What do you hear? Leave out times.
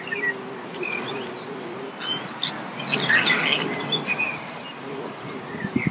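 Wild birds singing and chirping, short scattered calls over a steady outdoor background noise.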